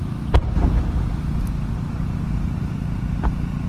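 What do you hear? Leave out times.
10-inch (shakudama) firework shells.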